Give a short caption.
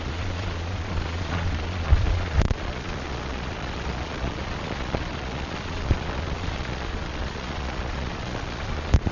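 Background noise of an old 1930s film soundtrack: a steady hiss over a low hum.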